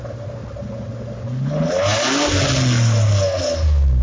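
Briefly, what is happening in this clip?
A 1992 BMW E34's engine running and revved again and again, its pitch climbing and dropping.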